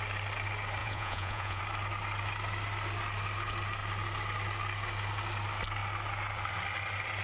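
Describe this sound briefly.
Ford Ranger pickup running, heard from underneath the truck: a steady low hum with a fainter high whine wavering over it. The owner, seeing the whole subframe shake, bets this is a worn driveshaft center support (carrier) bearing.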